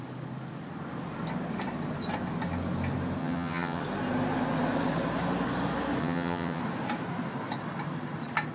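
Road traffic: a motor vehicle's engine and tyre noise swells to a peak about halfway through and then eases off, as a vehicle passes close by. A few sharp metallic clinks are heard, one early, one in the middle and one near the end.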